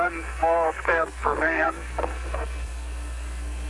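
Archival Apollo 11 radio transmission from the Moon: Neil Armstrong's voice over hiss and a steady low hum, speaking for about two and a half seconds, then only the hiss and hum of the open channel.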